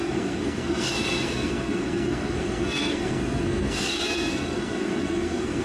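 A man breathing audibly in a regular rhythm, a short breath followed by a longer one about every three seconds, over a steady low hum in the room.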